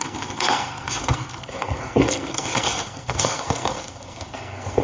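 Clear plastic blister packaging being handled as a display stand and base are worked out of it. It crinkles, with irregular crackles and sharp clicks.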